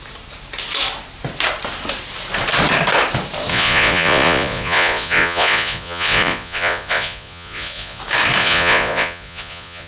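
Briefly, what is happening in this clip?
Scattered metallic clicks, clinks and knocks of a metal drill jig and its hardware being handled and fitted on an aluminum LS engine block.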